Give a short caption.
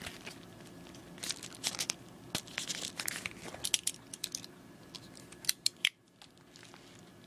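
A padded paper mailer envelope crinkled and torn open by hand: irregular rustling and crackling with clusters of sharp clicks.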